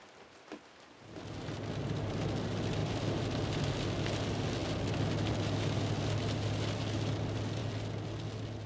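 A few faint ticks, then from about half a second in, rain on a car's windshield over the steady low drone of the car driving on a wet road, fading out at the end.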